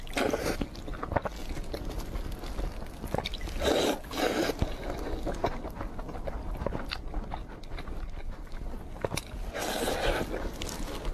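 Close-miked wet eating sounds: bread soaked in milk tea is bitten, sucked and chewed, with dripping and small mouth clicks, and three louder slurps of about a second each.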